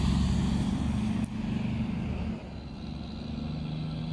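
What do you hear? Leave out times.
Heavy diesel tractor-trailers hauling snow-loaded dump trailers drive past.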